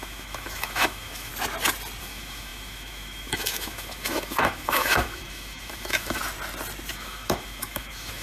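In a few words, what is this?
packaging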